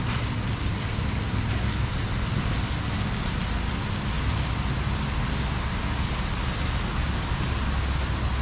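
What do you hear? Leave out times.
Steady low rumble of city traffic on wet streets, with wind on the microphone and a few faint ticks.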